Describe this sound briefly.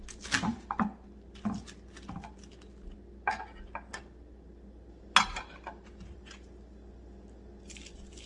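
Knife and fork cutting through the crispy fried skin of a whole deep-fried chicken: irregular crackles and crunches.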